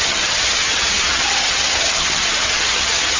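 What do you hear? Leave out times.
A steady, even hiss that does not change in level throughout.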